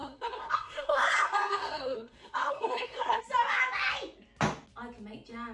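A woman's voice in excited, wordless exclamations, her pitch sweeping up and down, with one sharp knock about four and a half seconds in.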